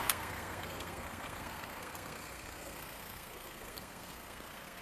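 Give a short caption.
Street traffic: a road vehicle passing.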